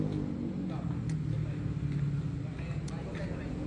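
A car engine idling steadily, with two brief clicks.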